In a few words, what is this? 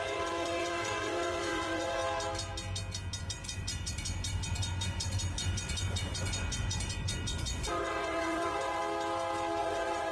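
train horn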